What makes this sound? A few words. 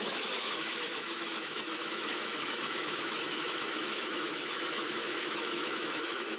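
blender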